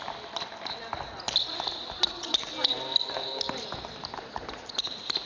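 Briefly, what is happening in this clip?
Court shoes stepping quickly on a wooden gym floor in a footwork drill: rapid footfall thuds with many short, high rubber squeaks. Voices talk in the hall.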